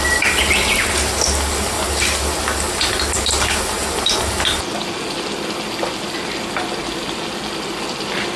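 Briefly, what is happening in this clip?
Garlic slices frying in olive oil in an aluminium frying pan: a steady soft sizzle with scattered pops and crackles.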